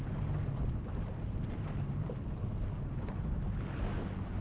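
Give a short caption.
Small motorboat's engine running steadily underway, with wind buffeting the microphone and water washing past the hull.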